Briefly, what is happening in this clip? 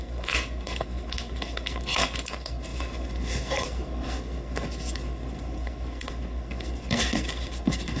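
Foil Pokémon booster pack being handled and torn open by hand.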